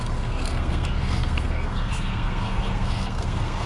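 Footsteps on grass as the wearer of a body-worn camera walks, with a steady low rumble and rustle on the microphone and a few short high chirps in the first half.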